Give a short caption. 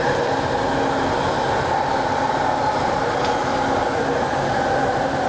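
Bombardier ART Mk II linear-induction-motor train running along its guideway, heard from inside the front car: a steady rolling rumble with a steady hum running under it throughout.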